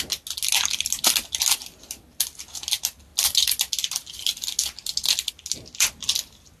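Thin plastic wrapping on a small LOL Surprise toy ball crinkling and tearing as a child's fingers peel it, in short irregular crackles, with a louder tear near the end.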